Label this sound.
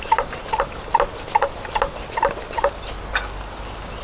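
animal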